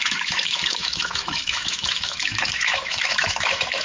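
Water pouring in a steady stream from a plastic jerry can into a stainless steel stockpot already holding liquid, splashing and gurgling as the pot fills to cover pork trotters for braising.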